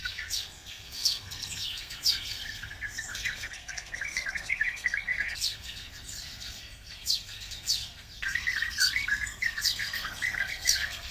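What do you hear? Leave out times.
Oriental white-eyes and sparrows chirping and twittering, the twittering coming in bouts with many short sharp calls between.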